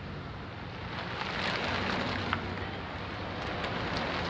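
A truck's engine running slowly close by, a low steady hum that sets in about one and a half seconds in, over wind rushing across the microphone.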